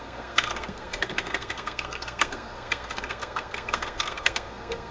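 Computer keyboard typing: faint, irregular keystrokes, starting about half a second in and running in quick clusters until near the end.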